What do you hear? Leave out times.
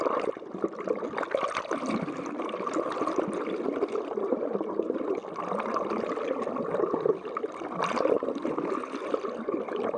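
Muffled rushing and gurgling of sea water recorded with the camera held underwater, steady throughout.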